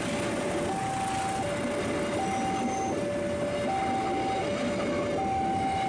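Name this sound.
level crossing alarm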